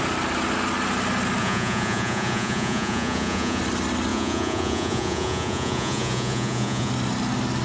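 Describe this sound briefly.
Scania R580 truck's V8 diesel engine running steadily.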